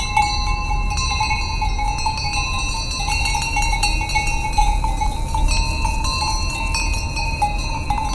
Saint-François-de-Sales, France - Quelques cloches de vaches
Quelques vaches dans une prairie, les insectes dans les herbes.
Auvergne-Rhône-Alpes, France métropolitaine, France, 19 August 2016, 18:30